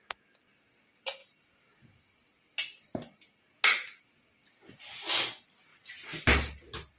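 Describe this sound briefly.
Ketchup squeeze bottle squirting onto a flour tortilla in several short noisy spurts.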